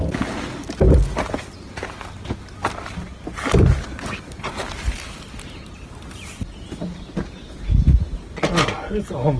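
Two heavy wooden thuds about three seconds apart, then a duller knock near the end, as a large timber rafter is handled and set down, with footsteps in between.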